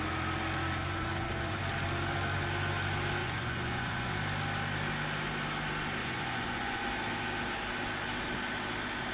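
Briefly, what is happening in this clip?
Farmtrac 60 tractor's diesel engine running as the tractor drives along the road, heard from the driver's seat.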